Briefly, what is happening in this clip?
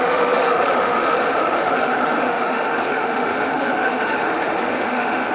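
G-gauge model diesel locomotive pulling a freight train along garden track: a steady mechanical hum with light clicks from the wheels, slowly fading as the train moves away.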